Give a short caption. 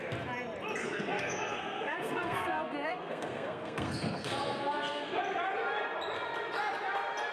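Basketball game sounds in a large gym with a loud, echoing room: a ball bouncing on the hardwood floor and sneakers on the court, over steady crowd and player voices.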